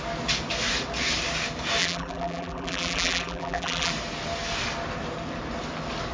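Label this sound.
trowel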